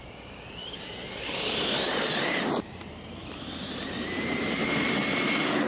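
Traxxas 1/16 E-Revo RC truck's stock Velineon brushless motor and drivetrain whining, rising in pitch as it accelerates, over tyre noise. It comes in two runs, split by a sudden cut about two and a half seconds in.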